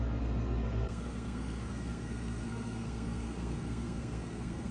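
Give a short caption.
A tractor engine runs steadily while driving a Teagle straw blower that is spreading straw.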